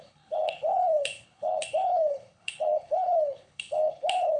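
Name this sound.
dove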